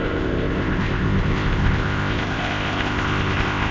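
Massey Ferguson 6455 tractor's diesel engine running steadily while pulling a goble disc harrow through hard ground.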